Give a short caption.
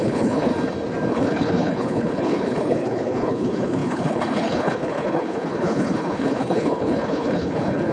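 Freight train tank cars rolling past at close range, their wheels clacking steadily over rail joints, with a thin steady high squeal from the wheels.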